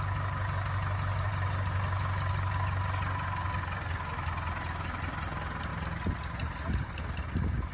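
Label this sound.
aircraft engine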